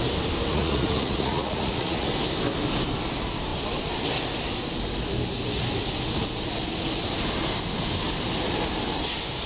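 Steady machinery din of a car assembly plant's robotic production line: a continuous mechanical rumble with a constant high hiss over it.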